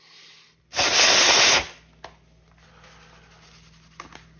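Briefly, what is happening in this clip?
Five hissing bursts of air.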